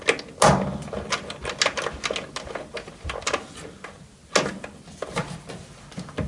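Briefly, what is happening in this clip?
Irregular clicks, taps and rustles of hands working on furnace wiring and connectors, with a few sharper knocks.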